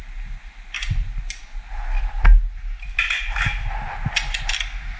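Small clicks and rattles of hand tools and motorcycle lever parts being handled, with one sharp click about two seconds in.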